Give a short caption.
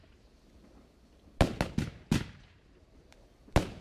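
Aerial fireworks going off: a rapid series of sharp bangs, often two or three close together, with short gaps between, each bang echoing briefly.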